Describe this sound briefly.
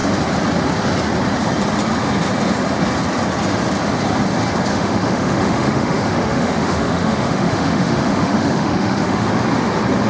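A freight train of covered sliding-wall wagons rolling past close by: a steady, loud noise of wheels running on the rails and the wagons rattling.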